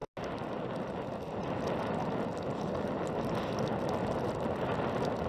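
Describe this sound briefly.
Strong storm wind blowing over the microphone.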